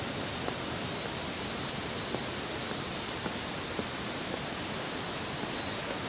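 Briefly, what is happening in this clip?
Steady outdoor rushing noise.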